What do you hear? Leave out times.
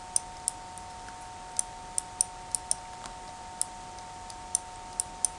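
Stylus tip clicking against an interactive whiteboard as figures are written out by hand: about fifteen short, sharp clicks at irregular intervals. A steady two-tone hum runs underneath.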